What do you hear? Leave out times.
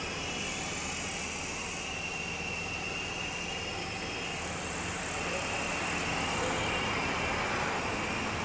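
Small electric motors of a homemade remote-control toy helicopter whining steadily, the pitch wavering slowly up and down as the rotor speed changes.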